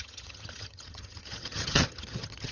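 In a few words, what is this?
plastic bag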